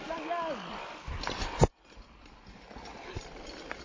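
Mountain bike rolling down a dirt forest trail: rattling knocks from the bike, the loudest a sharp one just under two seconds in, then the sound cuts off abruptly and a quieter steady rolling noise follows.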